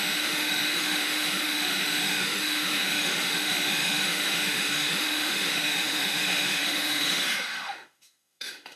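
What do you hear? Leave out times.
Small electric food processor running steadily, its blade churning a thick, poorly blending mix.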